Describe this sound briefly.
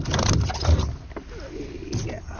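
A hooked crappie splashing and thrashing as it is swung aboard a jon boat.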